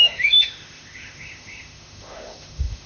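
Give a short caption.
Oriental magpie-robin singing.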